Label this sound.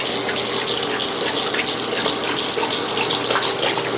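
faucet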